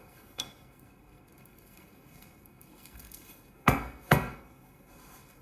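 Two sharp knocks in the kitchen, about half a second apart, a little after three and a half seconds in, with a faint click about half a second in; otherwise only low room tone.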